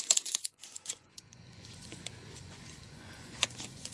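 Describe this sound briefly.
Cardboard shipping box being handled.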